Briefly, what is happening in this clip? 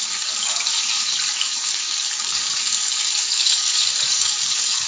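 Steady sizzling hiss of breaded chicken pieces deep-frying in hot oil.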